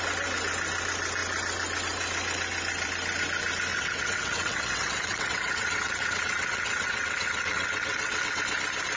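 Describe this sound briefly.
Diesel engine idling steadily.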